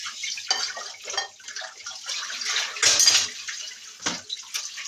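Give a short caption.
Kitchen tap running into a sink on and off while dishes are washed, with scattered knocks and clinks of dishes and utensils.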